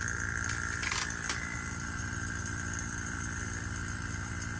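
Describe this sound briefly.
Electric refrigeration vacuum pump running to evacuate a mini split's refrigerant lines through a manifold gauge set: a steady hum with a high whine that slowly sinks in pitch.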